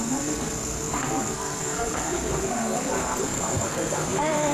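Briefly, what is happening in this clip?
Indistinct voices of people talking.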